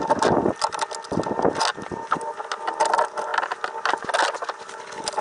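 Irregular light clicks and rustles of a braided anchor rope being twisted by hand at the anchor arm's swivel pulley, with small metallic clinks of the swivel hardware, over a faint steady hum.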